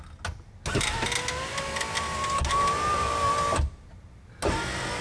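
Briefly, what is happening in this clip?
Power midgate window motor of a 2004 GMC Envoy XUV driving the glass on a newly fitted regulator. It whines in three runs with two short pauses, and its pitch wavers a little. It is not running quite as smoothly as it should, because the regulator's mounting screws are still loose.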